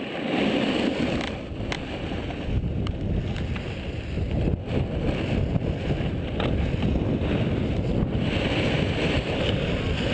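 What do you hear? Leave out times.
Wind rushing over a snowboarder's action-camera microphone while riding downhill, a loud steady rumble.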